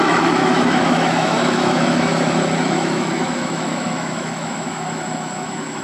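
A motor vehicle's engine running steadily and fading as it moves away.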